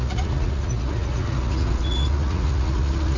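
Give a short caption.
Bus engine running with road noise, heard from inside the cabin while driving: a steady low rumble.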